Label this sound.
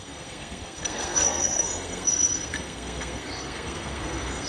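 bus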